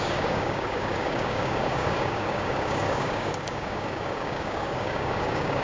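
An engine running steadily, with a few light clicks about three seconds in.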